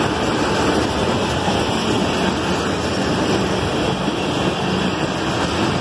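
A freight train's tank cars and boxcars rolling past close by: a steady rumble of steel wheels on the rails.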